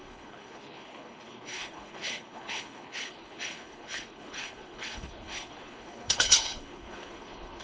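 A farrier's rasp filing a horse's hoof in about nine even strokes, two a second, followed about six seconds in by a short, louder harsh sound.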